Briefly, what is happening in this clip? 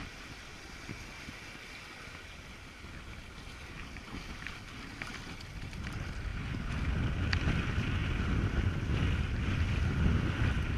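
Shallow surf washing in and out over sand, with wind buffeting the camera microphone.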